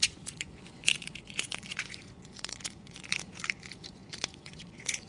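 Shell of a hard-boiled farm-fresh egg crackling as it is cracked and peeled by hand: a run of small, irregular crunches and crackles.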